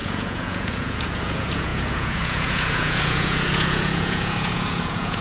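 Street traffic noise with a small motorcycle engine running on the road, its hum growing louder about halfway through. Faint short high chirps sound now and then.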